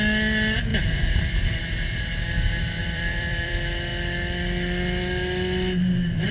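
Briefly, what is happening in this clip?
Spec Racer Ford SRF3 race car engine under hard acceleration, heard from the open cockpit. Its pitch climbs steadily and steps down at each gear change, several times over.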